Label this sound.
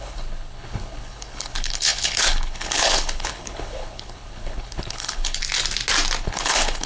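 foil wrapper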